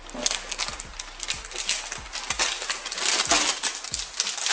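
Crinkling plastic potato chip bag being handled and pulled open: a dense run of sharp crackles and rustles.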